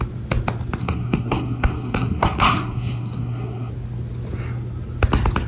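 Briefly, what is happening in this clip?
Long-haired tortoiseshell cat purring steadily while being stroked, with scattered soft clicks and rustles of a hand moving over its fur.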